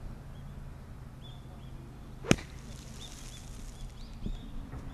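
Single sharp crack of a 52-degree wedge striking a golf ball, about two and a half seconds in, followed by a brief hiss. Small birds chirp repeatedly throughout.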